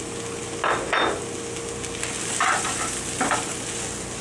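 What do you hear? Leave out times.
Diced red onions and vegan chicken sizzling steadily in a skillet as a metal spoon stirs masala paste through them, with several short scrapes and knocks of the spoon against the pan.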